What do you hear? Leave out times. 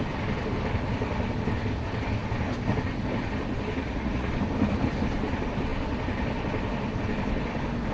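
Express train passenger coach running at speed, heard at an open coach doorway: a steady rumble of wheels on rail mixed with rushing air.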